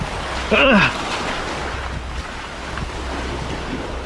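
Wind buffeting the microphone over the wash of waves on the rocks, a steady rumble and hiss, with one brief vocal exclamation about a second in.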